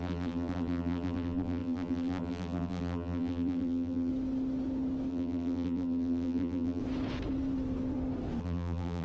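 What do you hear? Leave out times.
Jet ski engine running at speed with a steady whine that dips in pitch and recovers several times.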